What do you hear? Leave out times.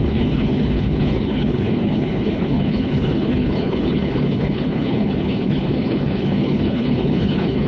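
Inside the cabin of a Boeing 737-500, its CFM56 engines run with a steady drone over a low rumble, holding the same level throughout.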